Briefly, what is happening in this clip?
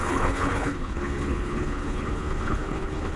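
Yamaha RX 100's two-stroke single-cylinder engine pulling through the gears on the move. The pitch climbs, drops at each upshift and climbs again several times.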